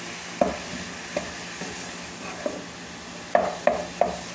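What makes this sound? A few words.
stirring spatula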